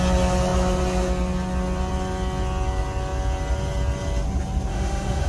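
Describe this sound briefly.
Honda City's four-cylinder engine through a straight-pipe exhaust with a valvetronic valve, heard from inside the cabin while cruising. It holds a steady droning note that creeps slowly up in pitch.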